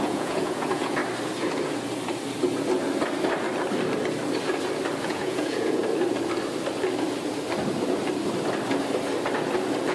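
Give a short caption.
Bottle unscrambler running with its conveyor and feed screw: a steady mechanical hiss and hum with light, irregular clatter of plastic bottles being carried along.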